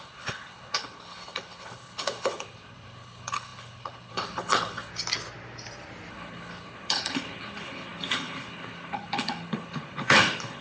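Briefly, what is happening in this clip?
Hard plastic knocks and clicks of a wet/dry shop vacuum being handled, as its motor head with the pleated cartridge filter is lifted off and set back onto the canister.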